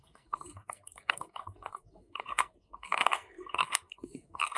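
A spoon stirring thick sour-cream sauce in a cup, with uneven scraping and wet clicking strokes against the cup's sides as the spices and mustard are mixed in.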